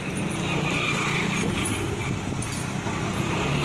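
Motorcycle and street-traffic engines running steadily, with a motorcycle engine coming close and growing louder near the end.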